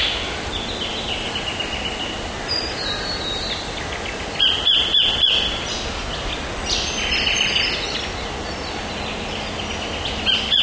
Bushland/Forest Dense Birds and Trees
Recording of ambient birds and some wind through the trees at Point Halloran. This sample has dense birds and very light wind.
Captured with a BP4025 microphone and ZOOM F6 floating-point recorder.
trees, forest, ambient, field-recording, birds, nature, bush, wind, ambience